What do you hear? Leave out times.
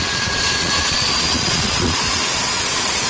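Miele C3 cylinder vacuum cleaner running on a bodged-in replacement motor of about 1,200 watts. It is switched on and soft-starts, its whine climbing to a high steady pitch.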